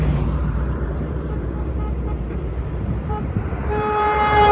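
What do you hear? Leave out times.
Highway traffic passing close by.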